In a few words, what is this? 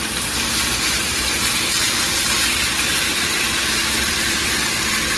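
frying food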